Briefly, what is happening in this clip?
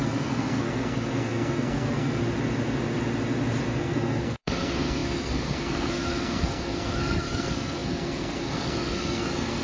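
Large Hankook CNC lathe running.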